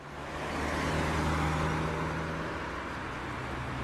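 Road traffic noise with a low steady engine hum, fading in at the start, swelling slightly and easing off as the hum drops a little in pitch.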